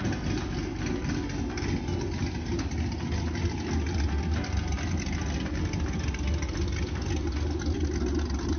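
5.3-litre LS V8 in a jet boat running steadily at idle, on its trailer with a garden hose feeding water to the jet drive.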